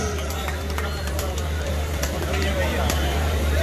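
A steady low hum from a live stage sound system, with faint voices of people talking in the crowd and on stage.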